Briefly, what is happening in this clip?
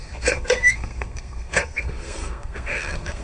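Thin aluminum channel strips clinking and knocking against each other, the birch board and the workbench as they are handled and fitted. The knocks are scattered.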